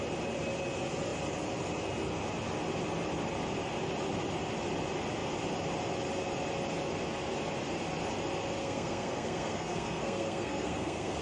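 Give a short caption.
SCA4-2 two-roll A4 paper sheet cutting and packing machine running at production speed: a loud, steady mechanical din with a faint whine over it.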